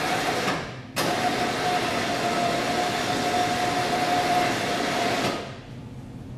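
Electric crane hoist motor on a cargo van running with a steady whine as it winds the cable. It winds down about half a second in, starts again abruptly half a second later, and cuts off about five and a half seconds in.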